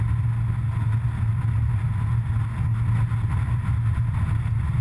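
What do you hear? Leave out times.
Steady noise of a vehicle driving at full speed on an open road: a constant low engine and road drone.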